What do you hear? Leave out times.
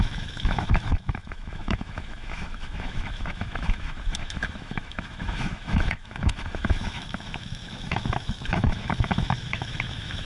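Mountain bike riding fast down a rocky, gravelly trail: tyres rolling over loose stones with a steady rumble, and the bike rattling with frequent sharp knocks as it jolts over rocks.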